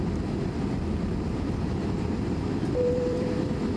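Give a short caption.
Steady, loud rumble in the passenger cabin of an Airbus A320 on descent, from its engines and the air rushing over the wing with its flaps extended.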